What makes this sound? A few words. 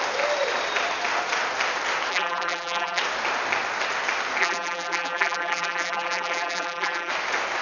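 audience applause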